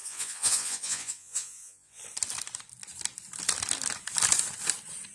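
Plastic Cheez-It cracker bag crinkling and rustling as it is handled, in two runs of crackles with a short lull about one and a half seconds in.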